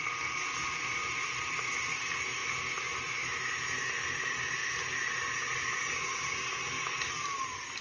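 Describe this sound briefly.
KitchenAid Artisan stand mixer running at medium-high speed, beating cake batter in a stainless steel bowl: a steady motor whine.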